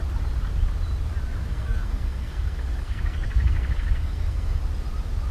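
Wind rumbling on the microphone, with a few short bird chirps and then a quick bird trill of about ten notes a little after halfway through.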